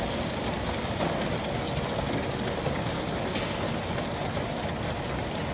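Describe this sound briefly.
Plastic fish crates and a load of langoustines (Norway lobsters) being handled on a steel table: scattered knocks and clatter over a steady rushing noise with a faint hum.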